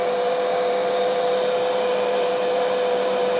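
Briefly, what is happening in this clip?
Electric heat gun running steadily, blowing hot air to shrink heat-shrink tubing: a steady fan whine at one pitch over a rush of air.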